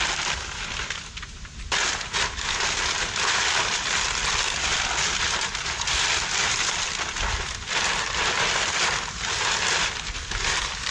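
Plastic sheeting rustling and crinkling irregularly as it is unfolded and spread out by hand. It gets louder from about one and a half seconds in.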